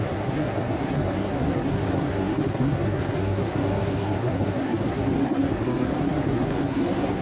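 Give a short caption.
1998 OMET Multifilm 520 flexo label printing press running in production: a steady, even mechanical noise of its turning rollers and running web, with a constant low hum underneath.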